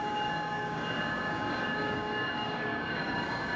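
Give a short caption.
Amtrak passenger train approaching with a heavy rumble.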